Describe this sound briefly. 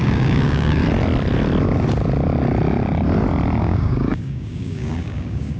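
Motocross dirt bike engines racing, heard from the rider's onboard helmet camera: the engine revs rise and fall again and again through the gears, with other bikes in the pack nearby.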